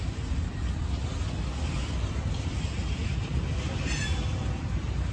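Norfolk Southern ES44AC and D9-44CW diesel locomotives running with a steady low rumble. A brief high squeal about four seconds in.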